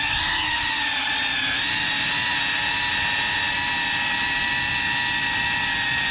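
Brushless motors and propellers of a small FPV cinewhoop drone, heard from the camera on board: a steady high whine with several pitches over a rough low rush, the pitch wavering slightly with throttle.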